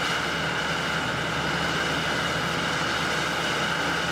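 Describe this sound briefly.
Caterpillar 6015B demolition excavator's diesel engine and hydraulics running steadily as it works, a constant drone with a high whine over it.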